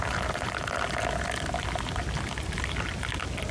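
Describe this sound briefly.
Coffee poured from a glass French press into a wooden kuksa cup.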